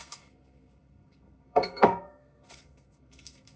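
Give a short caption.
A clear glass bowl with a utensil inside is set down on a table with a knock and a brief glassy ring, among small clinks and rustles of tableware being arranged.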